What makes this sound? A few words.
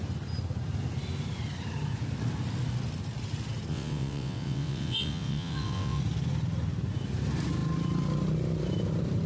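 tricycle engine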